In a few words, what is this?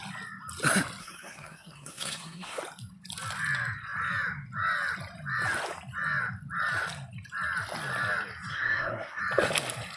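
bird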